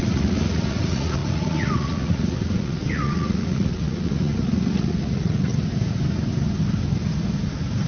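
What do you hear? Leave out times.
Steady low outdoor rumble throughout.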